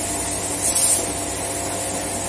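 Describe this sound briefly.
Steady hum of plastics-processing machinery.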